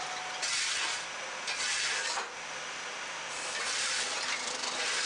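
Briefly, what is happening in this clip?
HJM 6 MPP hydraulic paving-block press working through a cycle as the mould lifts off the pressed blocks.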